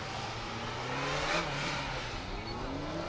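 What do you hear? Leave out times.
Honda CB1300P police motorcycle engine revving up and falling back again and again as it is ridden through a tight cone slalom course.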